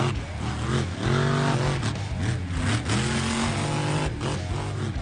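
Monster truck engine revving up and down in repeated surges, with a few sharp crashing impacts about four seconds in as the truck smashes through a wall.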